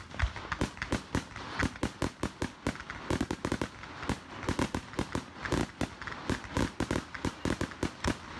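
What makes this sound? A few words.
fireworks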